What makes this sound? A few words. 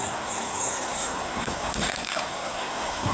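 ambience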